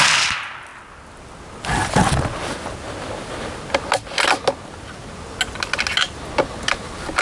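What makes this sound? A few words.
rifle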